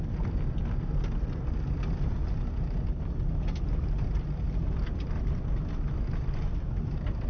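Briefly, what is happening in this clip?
Steady low rumble of a car's engine and tyres heard from inside the cabin while driving slowly on a gravel road, with a few faint ticks.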